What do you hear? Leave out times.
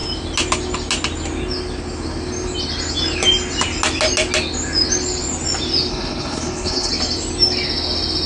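Small birds chirping in short, repeated high phrases over a steady low hum, with scattered sharp clicks and taps.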